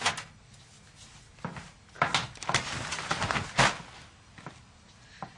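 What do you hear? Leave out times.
Several sharp knocks and clunks of household movement.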